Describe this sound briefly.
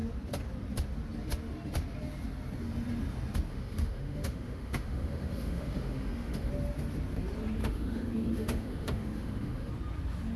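Meat cleaver chopping through a roast duck on a thick wooden chopping block.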